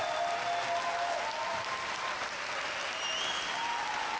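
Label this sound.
crowd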